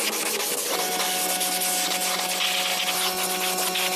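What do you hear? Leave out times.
Paint spray gun spraying primer onto engine parts.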